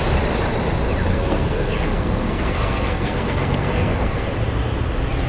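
Main-street ambience: a steady low rumble of traffic with a few short, falling bird chirps.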